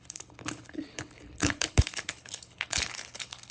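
Thin plastic wrapper on a plastic toy egg crinkling and tearing as fingernails pick at it and peel it off. It comes as a run of small sharp crackles, the loudest about one and a half seconds in.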